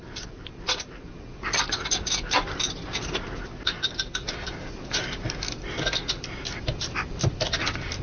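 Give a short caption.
Ratchet torque wrench clicking in quick irregular runs as the exhaust header flange nuts are tightened to 105 inch-pounds.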